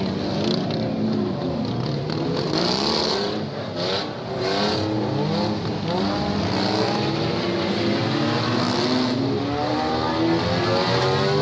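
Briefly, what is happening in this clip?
Several demolition-derby car engines revving and running at once, their pitches rising and falling as the cars accelerate and back off.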